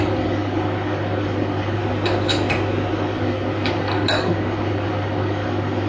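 Sharp metallic clicks and clinks from a wrench and socket on a classic Mini's castellated front hub nut as it is torqued up. About six in all, with a quick cluster of three near the middle and the loudest one a little later, over a steady low hum.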